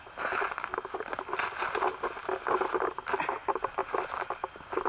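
Footsteps crunching and rustling through dry leaf litter and twigs on a forest floor, an uneven run of crackles that starts about half a second in and dies away near the end.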